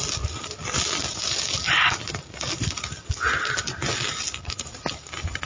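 Rustling and tearing from hands working with food close to the microphone, with scattered small crackles and a brief brighter sound about two seconds in.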